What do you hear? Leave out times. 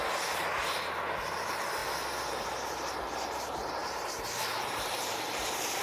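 Hose-fed propane torch burning with a steady roar as its flame is played over pine planks to char the surface.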